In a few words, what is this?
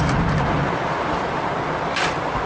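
eggshell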